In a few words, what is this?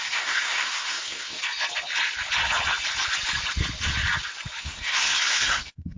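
power drill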